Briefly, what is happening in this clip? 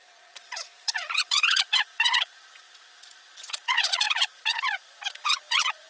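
A new spark plug is being screwed into a Yamaha DT200R's cylinder head with a plug wrench, making squeaky metal-on-metal squeals in short, irregular bursts with a few clicks.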